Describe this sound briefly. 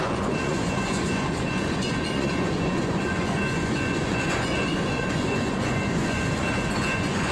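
Freight train cars rolling past close by: a steady, loud rumble of steel wheels on the rails with clickety-clack over the rail joints, and a few faint steady high tones over it.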